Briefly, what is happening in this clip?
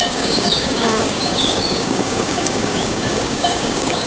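Pasture ambience: birds chirping and trilling over a grazing flock of sheep.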